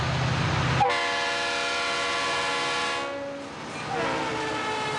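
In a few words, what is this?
freight train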